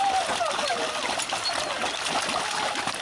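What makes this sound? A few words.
water splashing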